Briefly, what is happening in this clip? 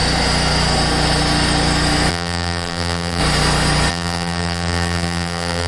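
Engine of a Hud-Son HFE 36 bandsaw mill running steadily as the blade saws red oak and throws out sawdust.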